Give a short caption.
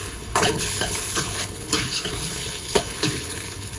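Chopped onion and carrot sizzling in a stainless steel pot as a metal spoon stirs them, with frequent clinks and scrapes of the spoon against the pot.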